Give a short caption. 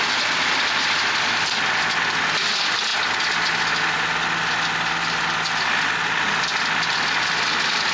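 John Deere 790 compact tractor's three-cylinder diesel engine running steadily, with the Bush Hog BH215 rotary cutter it powers.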